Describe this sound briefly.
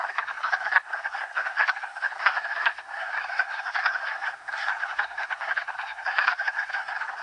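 A breeding chorus of many wood frogs, a steady, dense chatter of short overlapping calls from males calling to attract mates.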